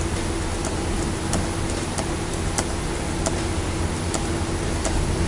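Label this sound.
computer clicks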